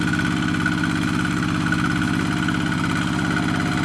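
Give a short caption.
Two-wheel walking tractor's single-cylinder diesel engine running steadily under load as it pulls a trailer of rice sacks through the paddy and deep mud.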